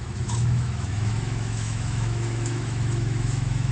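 Low, steady motor-vehicle engine hum that swells about half a second in and holds, with a few faint clicks over it.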